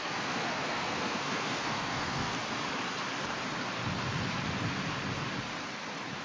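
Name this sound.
noise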